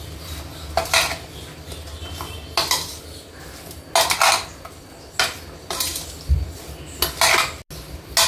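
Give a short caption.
Metal spoon clinking against a ceramic bowl while tossing chopped guava pieces with spices.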